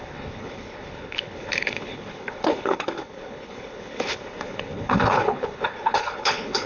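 A wild turkey striking the front bumper of a Mack truck, a few scattered sharp taps and knocks. About four and a half seconds in comes a louder, quicker flurry as it flaps up into the air.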